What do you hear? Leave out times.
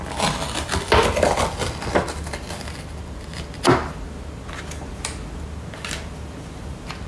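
A large cup ramen being handled and its lid pulled off: rustling and light clicks of the container.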